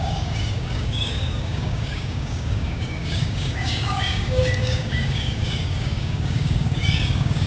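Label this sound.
animal calls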